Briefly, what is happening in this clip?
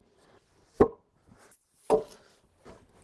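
Heavy wooden 4x6 timbers being set down and knocked into place on a cribbing stack: about five sharp, hollow wooden knocks, irregularly spaced.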